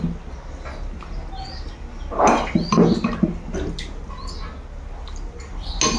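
Close-up eating sounds: chewing and wet mouth smacks, with a metal spoon scooping curry from a bowl and one sharp clink against the plate near the end.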